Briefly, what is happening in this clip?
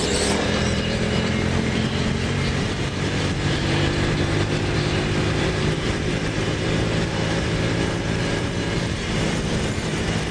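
Ducati motorcycle's V-twin engine running steadily at freeway cruising speed, its note drifting slightly up and down with the throttle, under heavy wind and road noise.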